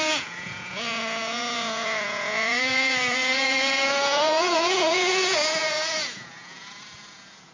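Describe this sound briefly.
Small nitro engine of an HPI Savage X 4.6 RC monster truck, running through an LRP exhaust and revving up and down as the truck drives around.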